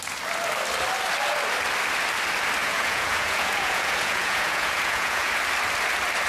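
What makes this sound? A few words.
applause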